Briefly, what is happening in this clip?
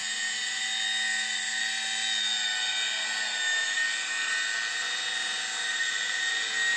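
JR Voyager E electric RC helicopter spooling up.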